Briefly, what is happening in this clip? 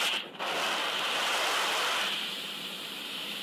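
Wet compressed-air foam (CAFS) discharging from a handline's 15/16-inch smoothbore tip.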